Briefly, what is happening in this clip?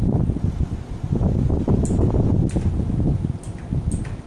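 Colored pencil scribbling quickly back and forth on paper on a desk.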